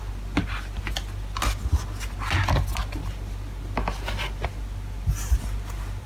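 Clicks, taps and rustles of a card-and-plastic CD digipak and its booklet being handled and set down on a table, in short irregular bursts; the sharpest clicks come about one and a half and two and a half seconds in.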